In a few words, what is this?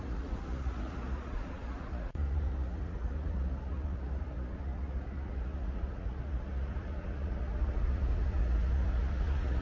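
road traffic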